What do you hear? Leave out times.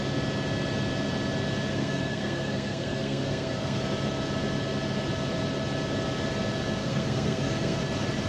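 Helicopter in steady flight heard from inside the cabin: a constant dense rush of engine and rotor noise with several steady high whining tones running through it.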